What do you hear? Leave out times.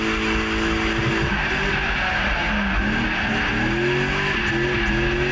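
The BMW E36's swapped-in M60B40 4.0-litre V8 is revved up and down over and over, heard from inside the cabin.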